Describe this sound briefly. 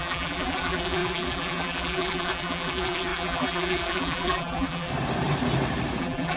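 Homemade bandsaw mill running and ripping a teak log, a steady loud sawing hiss over the machine's drone.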